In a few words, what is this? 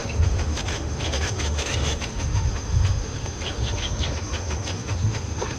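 weaver bird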